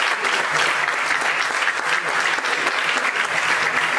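Audience applauding steadily: dense, continuous clapping from a large crowd.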